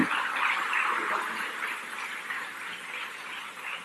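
Audience clapping that fades steadily away after a brief voice at the start.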